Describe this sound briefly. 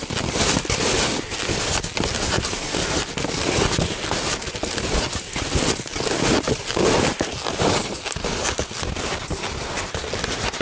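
Wide 'Taezhnye' hunting skis crunching and squeaking over firm, frozen snow, step after step in an ongoing walking stride, with small crackles as the skis slide and press down.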